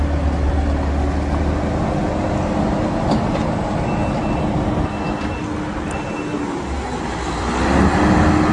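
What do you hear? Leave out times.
Diesel engine of a tracked skid steer working under load, its revs rising and holding in several stretches, with a backup alarm beeping in two short runs, five beeps and later three.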